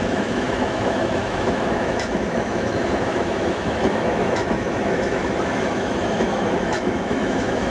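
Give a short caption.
Electric locomotive-hauled passenger train passing at close range.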